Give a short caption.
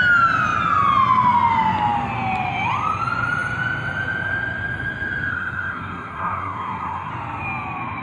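A siren wailing.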